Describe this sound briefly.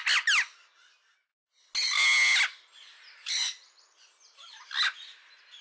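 Parrot squawking: harsh, screechy calls in short clusters.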